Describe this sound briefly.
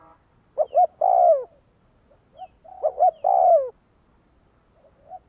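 Spotted dove cooing.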